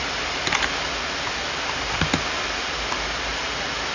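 A few faint, scattered computer keyboard clicks in near silence while code is being typed.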